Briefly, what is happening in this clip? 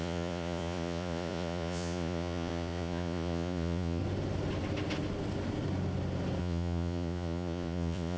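Cummins ISC inline-six diesel and Allison B400R automatic transmission of a 2002 Blue Bird CS transit bus, heard from inside the passenger cabin while under way: a steady engine drone with road noise and a few brief interior rattles.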